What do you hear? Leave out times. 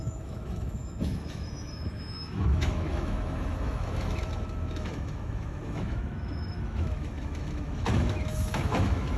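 Natural-gas automated side-loader garbage truck working a recycling pickup: its engine runs with hisses of air brake.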